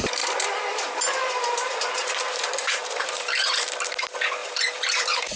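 Piston with ring compressor being fitted into a cylinder bore of an OM 460 engine block: a string of light metallic clicks and scrapes over a faint steady tone, cutting off suddenly about five seconds in.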